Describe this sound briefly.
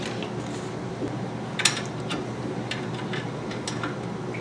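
Small clicks and light metal taps from fittings being handled on top of a model steam boiler.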